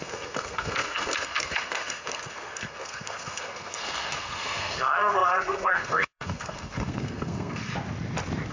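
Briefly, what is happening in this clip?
A horse (an Appaloosa–Percheron cross mare) loping under a rider on sand footing.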